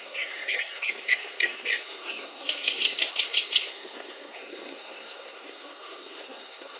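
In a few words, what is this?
insects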